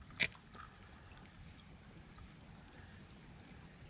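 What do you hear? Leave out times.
Spinning reel cranked to bring in the line.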